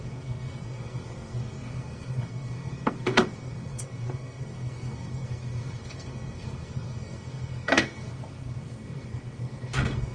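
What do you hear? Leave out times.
A steady low hum.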